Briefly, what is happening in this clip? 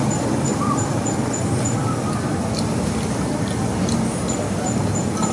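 Outdoor ambience.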